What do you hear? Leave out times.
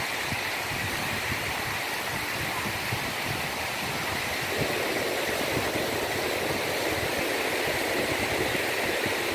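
North Sea surf.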